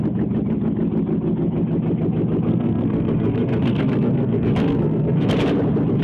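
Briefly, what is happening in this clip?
AMC 360 V8 running steadily with the driver's side exhaust manifold off, so the exhaust pulses come straight out of the open head ports: really loud, with a fast rapping beat.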